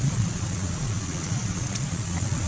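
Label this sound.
background noise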